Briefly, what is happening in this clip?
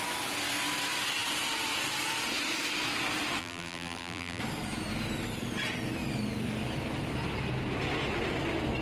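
Steady street traffic noise.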